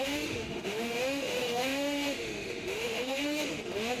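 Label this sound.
snowmobile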